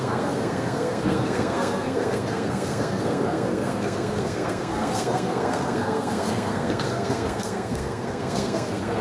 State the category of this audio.
Soundscapes > Indoors